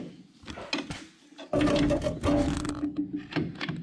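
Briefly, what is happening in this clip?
Long screwdriver levered and wiggled against a clogged grease zerk on a baler's gear housing: scattered metal clicks, knocks and scrapes.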